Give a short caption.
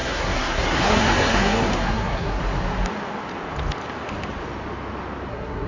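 A couple of thumps as the Holden Commodore sedan's door shuts.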